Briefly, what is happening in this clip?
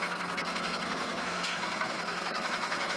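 Concrete mixer machine with a hydraulic hopper, running steadily with its drum turning: a loud, even engine sound with a fast, regular pulse.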